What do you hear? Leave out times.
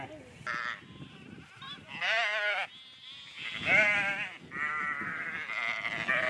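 Sheep and goats bleating: a run of quavering bleats, several overlapping in a chorus, with short pauses between.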